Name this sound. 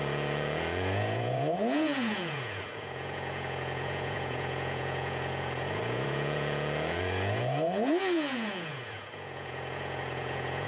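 motorcycle engine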